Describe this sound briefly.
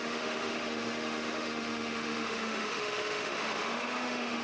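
Car engine idling and running steadily, its pitch wavering up and down slightly now and then.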